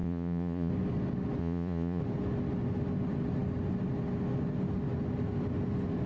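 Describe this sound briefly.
Airbus A350-900 cabin noise in flight, heard inside the cabin over the wing: a steady rush of airflow and the drone of its Rolls-Royce Trent XWB turbofan engines, with a few steady humming tones.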